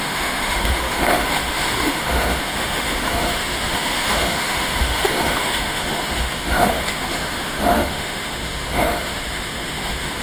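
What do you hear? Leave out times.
Whitewater kayak paddling down a river rapid.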